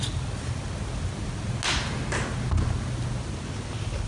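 Binoculars being handled: three short sharp clicks in the second half, the last with a light knock, over a faint low room hum.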